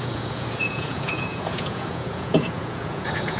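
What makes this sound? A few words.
insects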